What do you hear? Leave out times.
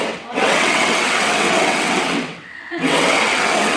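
Small electric motor of a toy remote-control stunt dirt bike whirring at high speed as it drives.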